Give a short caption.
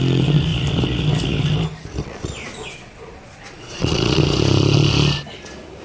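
A sleeping dog snoring.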